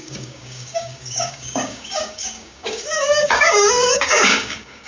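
Golden retriever whining and panting, with short high yips near the start and a louder, wavering whine for over a second about three seconds in: the talkative complaining of a dog that does not want to be at the vet.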